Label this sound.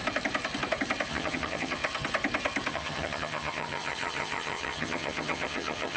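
tractor engine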